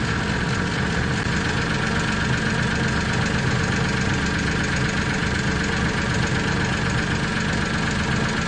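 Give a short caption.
Mitsubishi Minicab engine idling, faint and steady, heard from the driver's seat; the engine is low on power from a failing fuel pump.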